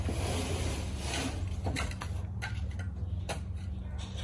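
Footsteps in flip-flops on dirt and boards: irregular sharp slaps or clicks, roughly one every half second to a second, with the sharpest near the end, over a steady low rumble.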